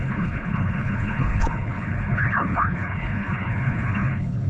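ICOM IC-7610 shortwave transceiver on the 10-meter band putting out steady receiver static hiss, with faint snatches of a distant station's voice a little past halfway. A single click about a second in, and the hiss briefly thins out near the end.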